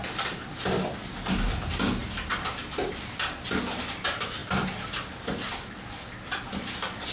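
Cards being dealt one by one onto a table, each landing with a light tap, at an uneven pace of roughly one to two a second.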